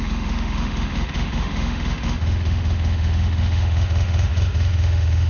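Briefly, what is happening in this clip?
Polaris Ranger 6x6 side-by-side's engine running steadily as it drives along, heard from inside the cab.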